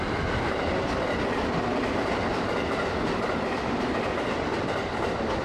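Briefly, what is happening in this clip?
Electric commuter train running through the station, its wheels clacking rapidly over the rail joints in a steady, loud rumble.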